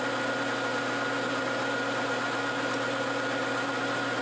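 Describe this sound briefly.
Metal lathe running steadily, motor and drive giving a constant high whine under a steady mechanical hum.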